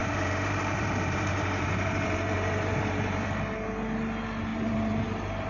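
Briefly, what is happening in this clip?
Caterpillar hydraulic excavator's diesel engine running steadily.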